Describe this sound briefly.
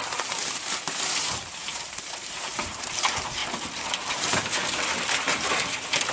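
Mangrove crabs' legs and claws clattering and scratching on a pickup truck's ribbed metal bed as they scramble out of a cloth sack, with the cloth rustling.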